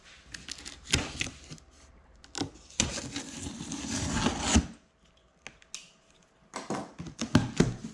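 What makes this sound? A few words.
cardboard box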